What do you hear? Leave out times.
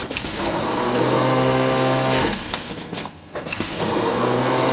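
Automatic rib-knit bottom-band setting workstation's industrial sewing machine running in repeated sew cycles, about nine in all.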